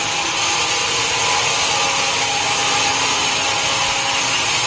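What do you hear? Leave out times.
Vertical band sawmill running steadily, its blade sawing dry teak, with a steady high whine over the cutting noise.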